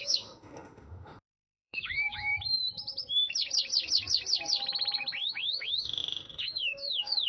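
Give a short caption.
Yorkshire canary singing.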